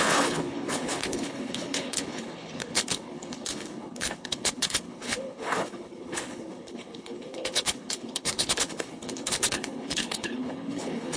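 Hand ratchet clicking in short irregular bursts, with scattered metallic taps, as the axle pinch bolts at the bottom of a dirt bike's fork legs are loosened.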